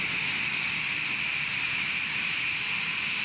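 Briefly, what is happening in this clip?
Golden Boat T12 touchless car wash machine blasting a car with high-pressure water jets.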